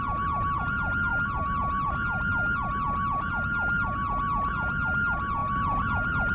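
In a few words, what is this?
ambulance siren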